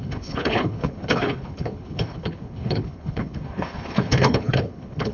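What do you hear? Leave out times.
A wrench tightening the nut of a steel braided dishwasher supply hose onto the hot water shut-off valve: a run of irregular clicks and scrapes.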